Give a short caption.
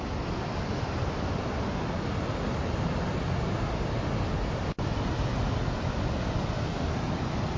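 Steady rush of fast-moving water, like a waterfall or torrent.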